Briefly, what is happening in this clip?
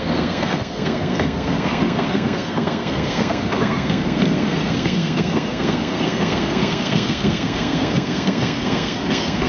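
Container flat wagons of a long freight train rolling past at speed: a steady, loud rumble with repeated clickety-clack of the wheels over rail joints.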